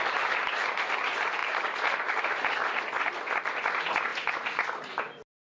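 Audience applauding, many hands clapping together at a steady level; the applause cuts off abruptly about five seconds in.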